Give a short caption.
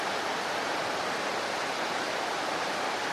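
Steady rush of whitewater in a fast-flowing river, an even unbroken hiss.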